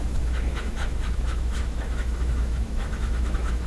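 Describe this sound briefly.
Watercolour brush stroking and blending on wet watercolour paper.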